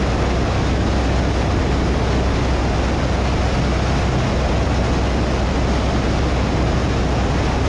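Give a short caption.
A Cessna 172's piston engine and propeller in flight, a steady, unchanging drone with a low hum, mixed with the rush of air.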